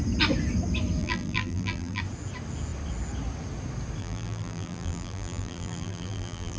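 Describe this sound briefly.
Outdoor nature ambience: a steady high insect drone with birds chirping in quick runs, over a low rushing background. The mix changes abruptly a few times.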